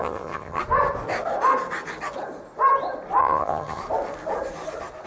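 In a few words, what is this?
dog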